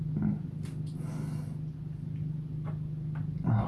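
Steady low hum of room noise with a few faint ticks, and a short, low, grunt-like voiced sound near the end.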